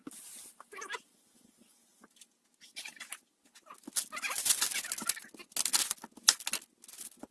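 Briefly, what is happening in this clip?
A chef's knife cutting onions on a wooden cutting board: irregular sharp knocks of the blade meeting the board, with some rustling of onion skin.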